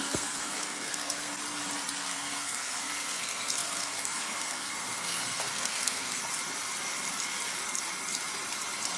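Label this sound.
water tap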